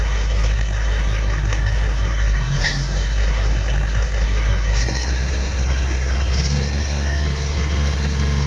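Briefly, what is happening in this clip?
Massey Ferguson 1643 compact tractor's diesel engine running steadily.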